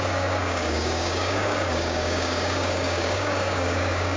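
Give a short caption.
Rottne H20 harvester's 254-hp diesel engine running steadily, a loud deep drone whose low note wavers slightly with load.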